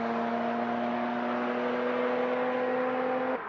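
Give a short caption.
BMW 1M Coupe's twin-turbo N54 straight-six running loud through an Akrapovic titanium exhaust with catless downpipes.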